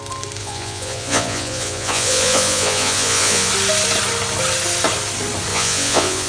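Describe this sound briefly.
Turkey berries sizzling as they fry with spices in a steel wok, a spatula scraping and clicking against the pan as they are stirred.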